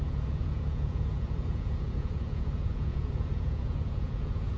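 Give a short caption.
City bus engine running with a steady low rumble, heard from inside the passenger cabin.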